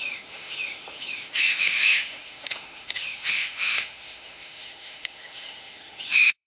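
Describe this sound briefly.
Sun conures giving a series of loud, harsh screeches, with softer chirps between them and a few sharp clicks.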